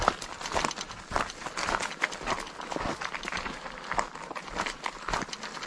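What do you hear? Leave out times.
Steady, irregular crunching of gravel as the trail is travelled along.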